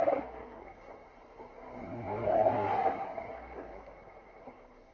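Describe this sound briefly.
Lada Niva engine revving hard in repeated bursts as the car is stuck in deep mud.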